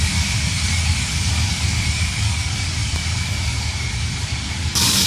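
Ilyushin Il-76 transport's four jet engines running as it taxis: a steady low rumble with a thin whine. About 5 s in, the sound turns brighter and hissier as the engines are heard close up.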